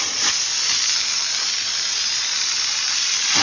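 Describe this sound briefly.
Pressure washer spray hissing steadily as the water jet cleans the metal and fabric belts of a conveyor machine; the hiss swells and fades over and over as the jet sweeps across them.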